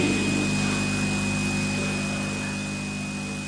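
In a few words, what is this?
electrical hum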